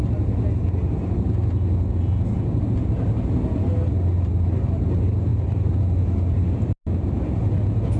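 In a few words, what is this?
train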